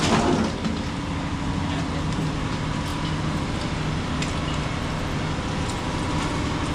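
Moored passenger ferries' diesel engines idling: a steady, loud low drone with a constant hum.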